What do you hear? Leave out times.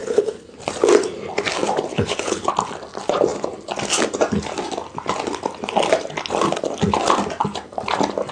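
Pit bull chewing and smacking its lips close to the microphone: a steady run of irregular wet clicks and smacks.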